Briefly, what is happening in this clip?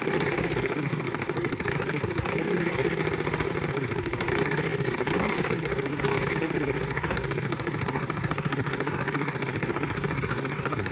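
Junior dragster's single-cylinder engine running at idle.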